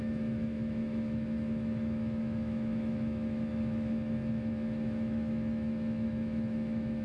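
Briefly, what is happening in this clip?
Cabin noise inside a Boeing 737-800 in its climb: the steady drone of its CFM56-7B turbofan engines over rushing air, with a strong low hum and a fainter higher tone that hold unchanged.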